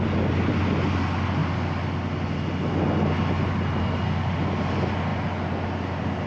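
Steady low drone of a parked LORAM rail grinder train's diesel engines running, mixed with a wash of wind noise on the microphone.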